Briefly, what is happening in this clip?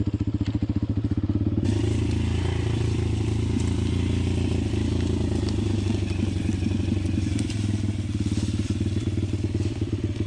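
Pit bike engine idling steadily.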